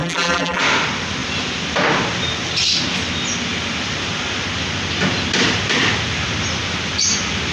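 About eight sharp knocks at uneven intervals, some a fraction of a second apart, over a steady background noise.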